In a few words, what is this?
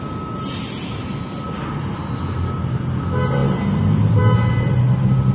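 reversing beeper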